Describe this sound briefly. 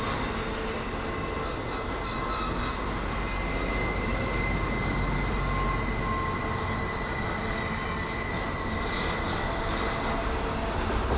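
Double-stack intermodal freight cars rolling past on curved track: a steady low rumble of steel wheels on rail, with thin, high wheel squeals that come and go.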